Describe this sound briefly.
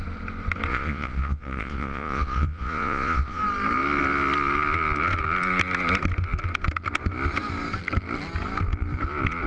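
Motocross dirt bike engine revving hard, its pitch rising and falling again and again as the rider accelerates and shifts, under heavy wind buffeting on the helmet-mounted microphone.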